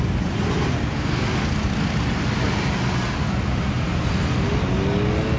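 A large vehicle engine running steadily, under a rushing hiss of a fire hose spraying water onto a smoking mud truck.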